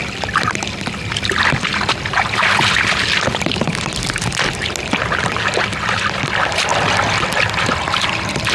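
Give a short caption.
Shallow muddy water running through a narrow channel, with many short splashes and sloshes as hands scoop and grope through it.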